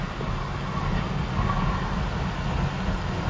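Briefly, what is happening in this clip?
Heavy diesel snow-removal machine working under load, its engine droning steadily while its steel blade grinds packed snow and ice off the road surface.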